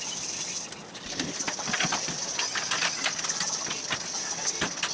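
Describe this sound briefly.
Metal clinks, knocks and rattles from fitting a leaf spring and its mounting hardware to a tube front axle by hand.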